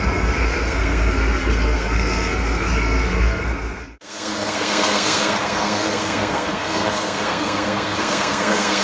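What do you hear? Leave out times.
A Diamond DA40's propeller engine drones inside the cabin while taxiing, a steady sound with a strong low rumble.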